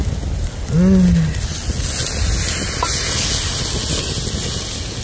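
Rack of ribs sizzling on a hot grill as basting sauce goes on: a steady sizzling hiss, with a short vocal sound about a second in.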